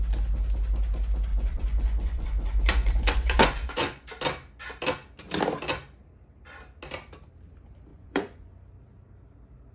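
Homemade rotary subwoofer running at 5 Hz, a deep rumble pulsing about five times a second. About two and a half seconds in, a rapid run of loud clattering knocks comes from its blade-pitch mechanism as it fails, and the rumble stops about a second later. One more knock follows near the end.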